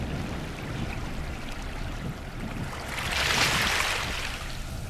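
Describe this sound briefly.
Sea surf in wind: a steady low rumble.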